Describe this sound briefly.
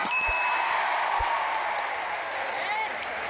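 Basketball dribbled on a hardwood court.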